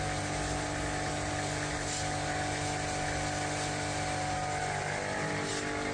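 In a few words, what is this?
pressure washer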